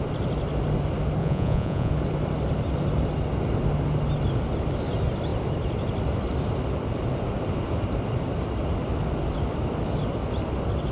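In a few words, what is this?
ambience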